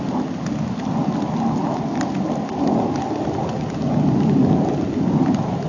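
Light rain falling on wet rock and leaves: a steady hiss with scattered clicks of single drops.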